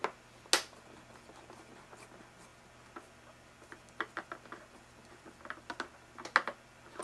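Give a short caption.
Screwdriver clicking and scraping on screws in the hard plastic motor housing of a tub vacuum, with plastic parts knocking and rattling as they are handled.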